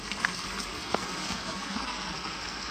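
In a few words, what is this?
weir water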